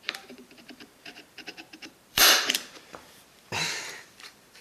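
An automatic (spring-loaded) center punch firing once with a sharp snap against the aluminium hub-motor housing about two seconds in, ringing briefly, after a few light clicks as the punch tip is placed. A softer rustle follows, and a run of quick clicks comes near the end.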